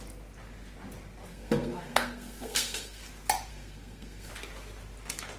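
Sharp clicks and light metallic clinks from a small tin of canned yakitori being handled and its pull-tab lid opened. The loudest click, about three and a half seconds in, rings briefly.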